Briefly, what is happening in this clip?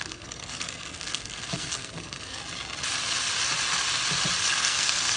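Spaghetti frying in a nonstick wok.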